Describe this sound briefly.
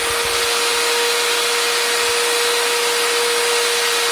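Parkside POF 1200 D3 1200 W plunge router running at speed with a steady high whine.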